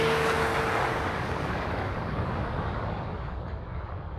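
Rushing, wind-like whoosh that slowly fades away over a low rumble, with a single held note dying out in the first second and a half.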